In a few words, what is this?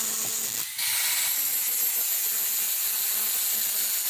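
angle grinder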